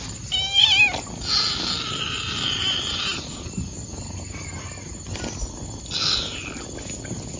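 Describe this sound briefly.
Kittens meowing in short, high, rising-and-falling calls, scattered and irregular, as they jostle each other to suckle from their nursing mother.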